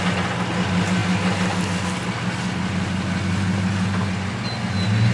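Dodge Ram 1500 pickup's engine running steadily at low revs as the truck crawls slowly over rough off-road ground.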